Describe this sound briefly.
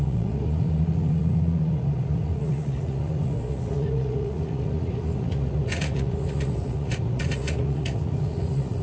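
Front-end loader's diesel engine running steadily as the machine drives.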